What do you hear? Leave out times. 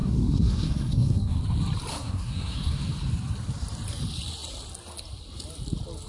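Wind buffeting the microphone in uneven gusts, over beach-goers' voices and small waves washing onto the sand.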